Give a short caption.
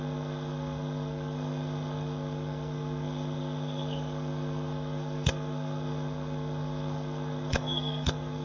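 Steady electrical mains hum throughout.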